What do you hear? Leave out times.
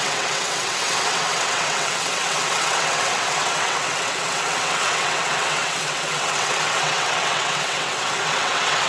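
MIG welding arc on steel, crackling and hissing steadily as a bead is laid.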